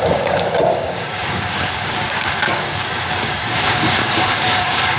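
Steady rushing noise of a road bike in motion on asphalt, picked up by a bike-mounted GoPro, with a few sharp clicks or knocks about half a second and about two and a half seconds in.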